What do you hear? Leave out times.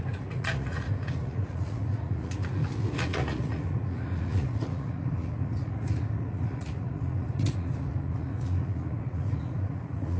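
Steady low rumble of background noise, with a few sharp clicks scattered through it.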